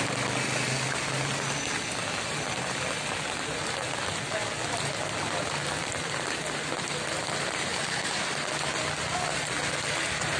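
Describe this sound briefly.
Steady rain falling onto hard surfaces: an even hiss full of many small, quick drop ticks. A faint low hum sits underneath.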